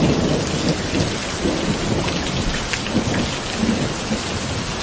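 Heavy rain falling steadily, with a few low rumbles.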